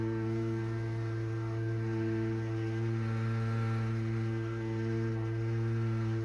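Backpack power duster's two-stroke engine running steadily at high throttle, with the blower driving fertilizer granules out through the long spreading hose.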